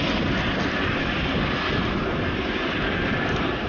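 Boeing Chinook HC2 tandem-rotor helicopter in flight: a steady beat from its two rotors over turbine engine noise.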